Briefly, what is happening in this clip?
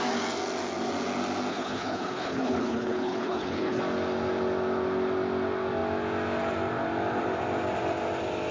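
Supercharged drag-racing engines at full throttle launching off the line, their pitch climbing through the gears as the cars pull away down the strip and grow more distant.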